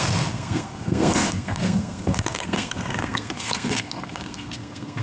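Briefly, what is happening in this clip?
A kitten biting and tugging at a person's curly hair close to the microphone: irregular rustling and crunching in bursts.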